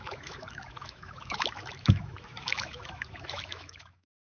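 Kayak paddle strokes, water splashing and dripping off the blades, over a low rumble of wind on the microphone. There is a single thump about two seconds in. The sound cuts off abruptly just after four seconds.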